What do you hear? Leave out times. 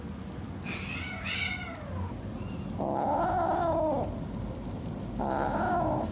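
Domestic cat meowing.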